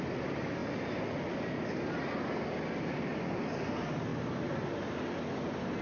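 U.S. Coast Guard rescue helicopter hovering low overhead, its rotors and engines making a loud, steady, rapidly pulsing noise.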